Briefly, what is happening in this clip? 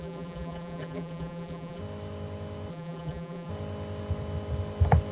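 Steady electrical mains hum with several overtones, picked up in the recording setup.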